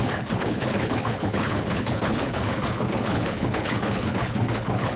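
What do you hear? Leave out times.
Beko front-loading washing machine spinning with heavy bricks in its drum.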